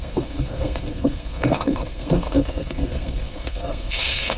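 A soldering iron and tools being handled at a workbench: a couple of light clicks, then two short hissing bursts near the end.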